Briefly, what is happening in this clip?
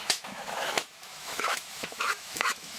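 Chopped onion sizzling in oil in a frying pan while julienned carrots are scraped off a wooden board into the pan, with many irregular knocks and clicks of the knife and board over the hiss.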